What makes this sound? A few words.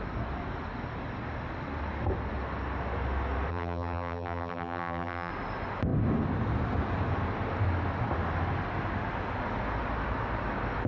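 fireworks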